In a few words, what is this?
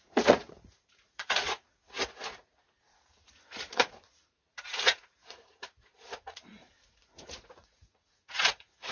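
shovel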